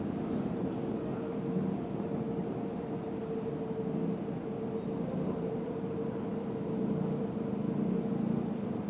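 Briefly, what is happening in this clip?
Heavy city road traffic: vehicle engines running under a steady drone.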